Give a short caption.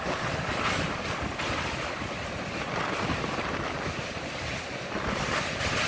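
Express train running across a steel truss bridge, heard from an open carriage door: a steady rush of wheel and rail noise mixed with wind on the microphone, and scattered clacks of the wheels over rail joints.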